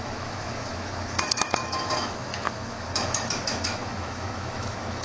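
A metal spoon or spatula clinking against a cooking pan as the spice mixture is stirred, in two short clusters of clinks about one and a half seconds in and again around three to three and a half seconds in, over a steady low hum.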